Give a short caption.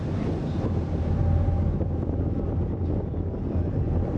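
Wind buffeting the microphone on the open deck of a Caledonian MacBrayne car ferry under way, over the steady low drone of the ship's engines and the wash of water along the hull.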